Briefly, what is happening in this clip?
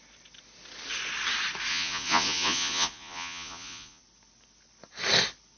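Paper rustling as a picture book's page is turned: a soft rustle with a few small clicks.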